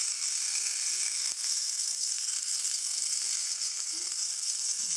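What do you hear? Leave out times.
Sirloin steak frying in a hot pan, a steady sizzle with no break.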